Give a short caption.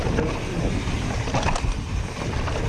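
Wind rushing over the microphone of a mountain bike descending a dirt singletrack, with the rumble of the tyres and many short knocks and rattles from the bike over bumps.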